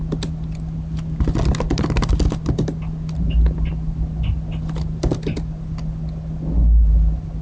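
Typing on a computer keyboard: scattered clicking keystrokes, with a dense run of them about one and a half to two and a half seconds in and a few lone key presses later. A single low thump comes near the end, the loudest sound, over a faint steady hum.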